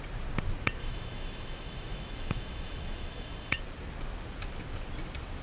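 Inside a vehicle rolling slowly over a rough dirt road: a low, steady rumble with scattered sharp ticks and knocks. A quick run of ticks comes at the start, then single louder ones about half a second in and about three and a half seconds in.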